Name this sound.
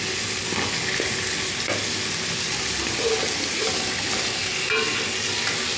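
frying onions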